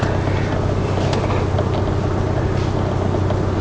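Saab car's engine running at low revs as the car reverses slowly, heard from inside the cabin as a steady low hum.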